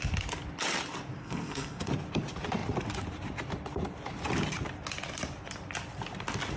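Plastic snack packets and a paper gift bag rustling and crinkling as they are handled, in many short irregular crackles, with one sharp tap about a second in.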